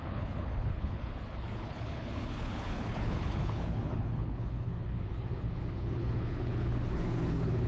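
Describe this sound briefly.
City street traffic: several cars passing one after another.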